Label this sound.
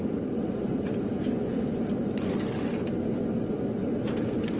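propane burner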